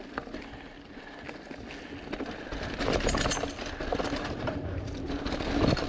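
Mountain bike rolling over a dirt trail covered in dry leaves: tyres crunching through the leaves and the bike rattling over the ground. It gets louder from about three seconds in, with a steady mechanical buzz running under it.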